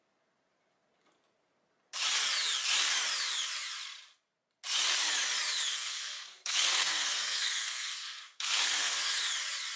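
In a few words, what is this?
tufting gun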